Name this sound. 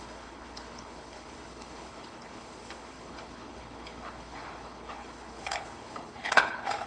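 distributor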